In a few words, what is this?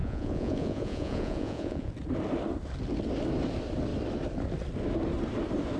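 wind noise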